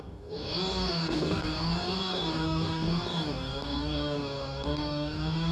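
Chainsaw running at full throttle, its pitch sagging and recovering under load as it cuts, with a few sharp snaps. It comes up about half a second in and drops off right at the end.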